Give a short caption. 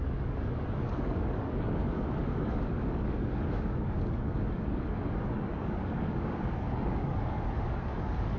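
Steady rumble of wind and road noise on a camera riding on the nose of a moving velomobile.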